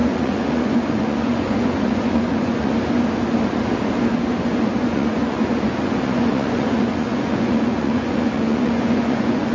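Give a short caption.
JR Kyushu 883-series electric train standing at the platform, its on-board equipment giving a steady hum with a constant low drone and an even hiss.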